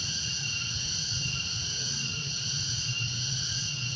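Steady high-pitched background drone in several even bands over a low hum, unchanging throughout.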